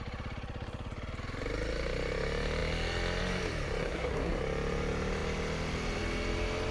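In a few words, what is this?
motorcycle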